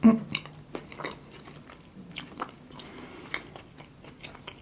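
A bite into a soft, strawberry jam-filled glazed doughnut, followed by chewing. The loudest sound is a sharp mouth sound about a quarter second in, then small wet clicks and soft chewing noises.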